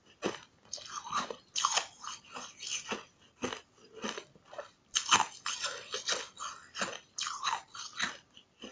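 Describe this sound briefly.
Close-up chewing and crunching of compacted ice, a bun-shaped block pressed and frozen without any added water. A dense, irregular run of crisp crunches with a few short pauses.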